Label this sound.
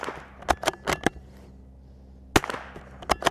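rifle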